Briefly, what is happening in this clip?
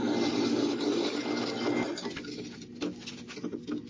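Drill press boring into a steel rectangular tube, a steady drilling noise.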